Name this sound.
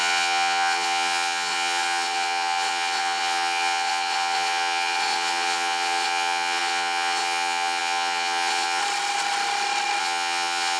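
winch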